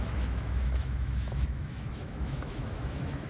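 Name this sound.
wind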